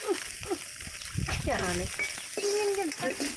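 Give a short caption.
Snails and greens sizzling in oil in a steel kadai, with a steel spoon scraping and clinking against the pan as they are stirred. Short gliding voices sound in the background.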